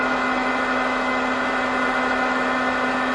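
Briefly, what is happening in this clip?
AEG electric foot massager running steadily: a motor hum with a strong low tone and a higher whine.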